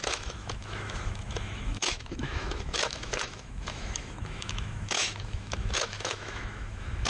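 About ten short, sharp clicks, spaced unevenly and some coming in quick pairs, over a faint low rumble.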